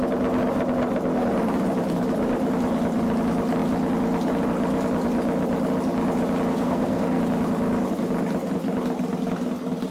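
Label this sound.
outboard motor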